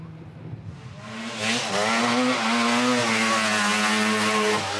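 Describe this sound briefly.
Rally car engines revving hard at speed, the pitch climbing and dropping with each gear change. The sound swells and fades several times as cars go by.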